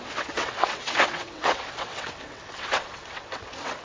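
Several people's feet shuffling and scraping on gritty dirt ground in quick, irregular steps.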